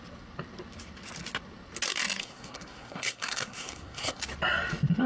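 A tattoo bandage being peeled off skin, giving several separate scratchy tearing and crinkling noises, with a short low sound near the end.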